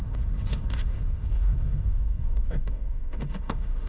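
Car running, heard from inside the cabin as a steady low rumble, with a few short clicks.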